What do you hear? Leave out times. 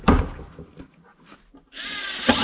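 Wooden thunks as half-log slabs are knocked into place against a log wall.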